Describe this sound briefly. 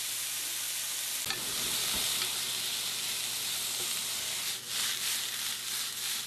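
Cubes of lean steak and asparagus sizzling steadily in a hot nonstick frying pan. A wooden spatula scrapes and clacks against the pan as the meat is stirred.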